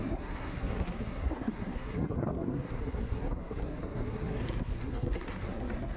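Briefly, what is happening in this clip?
Enduro dirt bike's engine running on a trail ride, buried in heavy wind buffeting on the microphone.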